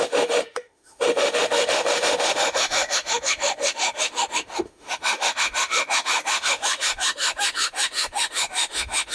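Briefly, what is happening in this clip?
A cylinder barrel being lapped to its seat in a Porsche 912E Type 4 engine's aluminium cylinder head: metal scraping on metal through lapping compound in back-and-forth twisting strokes.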